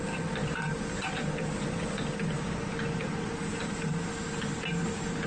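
Automatic star-wheel tin can sealing machine running with a steady hum and a low pulsing drone. Tin cans give scattered light clicks as they knock against each other and the metal guide rails while being fed in.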